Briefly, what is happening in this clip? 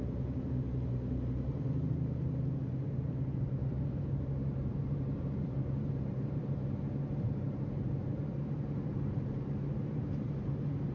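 Car engine and road noise heard from inside the cabin while driving.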